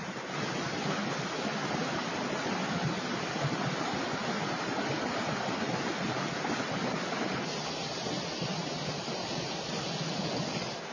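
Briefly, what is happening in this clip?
Steady rushing of a shallow stream flowing over stones.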